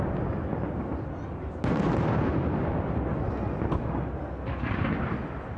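Aerial firework shells bursting: a sharp bang about two seconds in, followed by a long rumbling echo that slowly fades. A softer crackle comes near the end, and another bang right at the end.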